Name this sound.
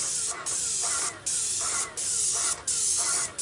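paint sprayer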